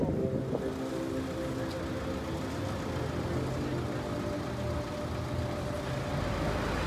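An engine running with a steady, even hum, the noise around it swelling near the end.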